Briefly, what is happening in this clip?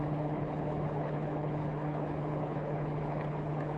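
Orison smart ceiling fan running: a steady rush of moving air over an even, low motor hum.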